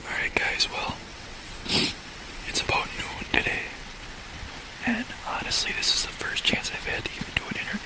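A man whispering in short breathy phrases, with sharp hissing s-sounds.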